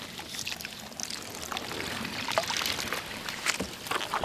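Double-bladed kayak paddle being stroked through the water: water splashing, pouring and dripping off the blades, with scattered small knocks and drips.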